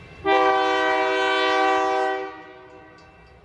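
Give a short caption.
Locomotive air horn sounding a chord in several blasts.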